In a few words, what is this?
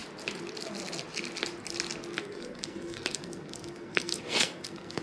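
plastic bag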